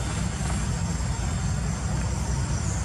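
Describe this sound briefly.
Outdoor woodland ambience.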